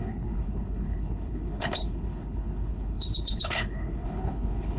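Quick 881D hot air rework station running just after power-on, a faint rising whine as its air flow spins up over a low steady hum. One sharp click about two seconds in, then a quick run of five or six short clicks a little after three seconds.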